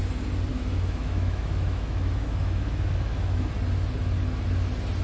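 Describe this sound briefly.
Engine-driven screw vacuum pump skid running steadily under test, its Isuzu 6HH1 six-cylinder diesel and the screw pump together making a loud, even low hum with dense mechanical noise.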